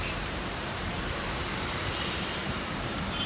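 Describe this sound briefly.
Steady street traffic noise from cars in a busy city street, heaviest in the low end.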